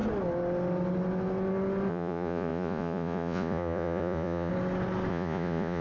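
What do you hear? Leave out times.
Car engine accelerating hard through the gears.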